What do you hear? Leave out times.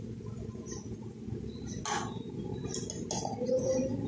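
A handful of light, sharp clicks and clinks of a metal spoon against a glass ghee jar and a glass mixing bowl as ghee is scooped out and dropped in, over a low steady background hum.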